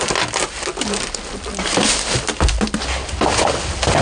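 A plastic bag crinkling and things being handled and shifted as someone rummages through belongings, rustling on and off with a few sharper knocks, the loudest about two seconds in.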